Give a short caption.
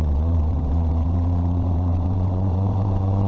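Peugeot 205 automatic's 1.6 XU5 four-cylinder engine, running on individual motorbike carburettors, accelerating under load.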